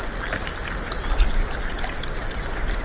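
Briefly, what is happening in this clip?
Wild boar and piglets feeding, with many small crunching clicks of chewing and rooting.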